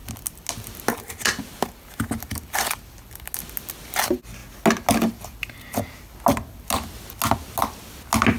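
Fingers pressing into and pulling thick slime, making irregular sticky clicks and pops.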